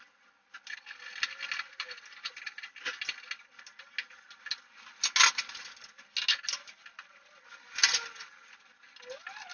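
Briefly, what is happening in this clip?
Scattered clicks, taps and light scraping of hand work with tools and fittings.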